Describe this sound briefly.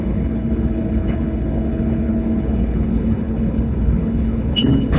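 Haas ST-20Y CNC lathe humming steadily at idle, a hum with several constant tones.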